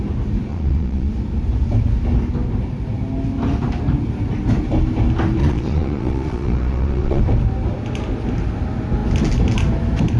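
On-board running sound of a JR 103 series electric train: a steady low rumble from the wheels and MT55A traction motors, with a faint whine that rises slowly in pitch and scattered clicks from the rails.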